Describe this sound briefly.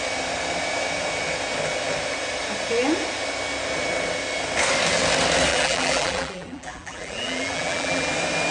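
Electric hand mixer running steadily with a steady whine, its beaters whisking butter and condensed milk in a glass bowl. The chilled butter lumps have broken down into a smooth mix, which changes the sound of the mixer.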